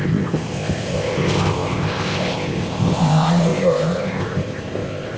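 A road vehicle passing close by, its engine and tyre noise swelling to a peak about three seconds in and then fading.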